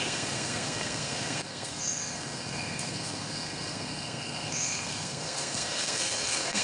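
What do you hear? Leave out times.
Steady, rapidly pulsing insect buzz with a few scattered bird calls.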